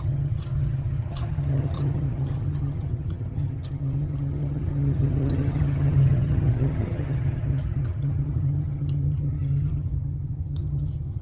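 Close-miked chewing of crunchy raw vegetables: many short crisp crunches over a deep, uneven rumble.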